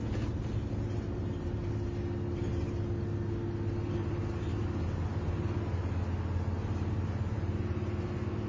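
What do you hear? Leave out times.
Hino 1J bus engine running at highway speed, heard from inside the cabin.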